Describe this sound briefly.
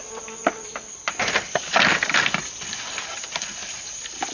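Insects, crickets or cicadas, trilling in a steady high, finely pulsing drone. Over it come scattered faint rustles and light knocks.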